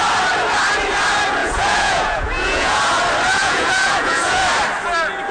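A large crowd of protesters shouting together, many voices at once. The shout starts suddenly and dies back down a little before the end.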